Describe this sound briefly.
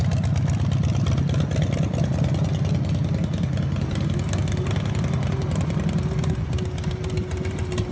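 Custom chopper motorcycle's engine running at low speed, a steady low rumble.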